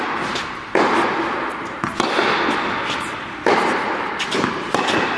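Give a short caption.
Tennis ball struck back and forth in a groundstroke rally in an indoor tennis hall.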